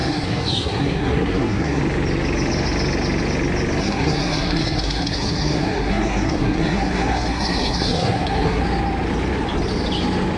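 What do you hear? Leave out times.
Go-kart engine running at speed, heard from the driver's seat, its pitch rising and falling as the kart accelerates and slows through the corners, with short high-pitched squeals now and then.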